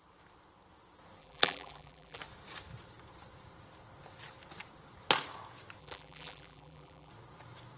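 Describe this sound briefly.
Splitting axe with a 1.5 kg forged head chopping firewood on a chopping block.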